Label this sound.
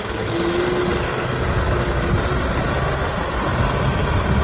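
tractor engine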